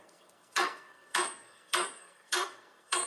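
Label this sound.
hammer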